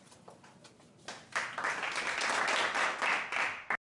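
Hand-clapping applause, starting about a second in and cutting off abruptly near the end.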